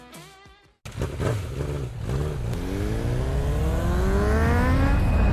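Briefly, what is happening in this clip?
Motorcycle engine accelerating hard, its pitch rising steadily, over a heavy rumble of wind and road noise.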